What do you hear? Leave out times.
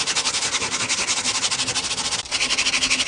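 Hand sanding of a cast iron clothes iron clamped in a bench vise.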